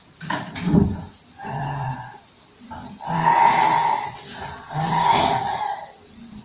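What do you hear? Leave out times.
An elderly man lying in bed breathing noisily.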